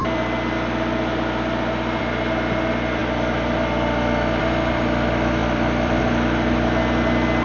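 An engine idling steadily: a constant hum with several fixed pitches and no change in speed, cutting off abruptly near the end.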